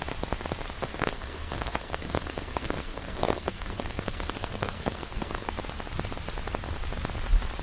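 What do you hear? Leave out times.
Rain falling on an umbrella overhead: a dense, irregular spatter of drops hitting the canopy, with a steady low rumble underneath.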